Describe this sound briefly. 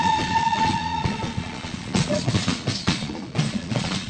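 Passenger train rolling slowly through a junction, wheels clattering over rail joints and points, while a locomotive horn sounds one steady note in three long blasts.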